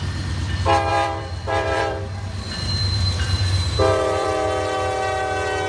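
Locomotive horn sounding two short blasts, then a long blast held from about three and a half seconds in, over a steady low rumble.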